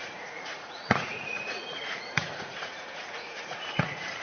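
Three sharp thuds of a futnet ball being kicked and bouncing on a hard court, about a second and a half apart, the first the loudest, with faint bird chirps behind.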